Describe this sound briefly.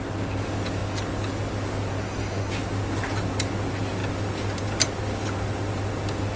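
Steady low machine hum with a few faint, light clicks of small screws being handled and fitted to fix the magnet to the magnet gripper inside the instrument.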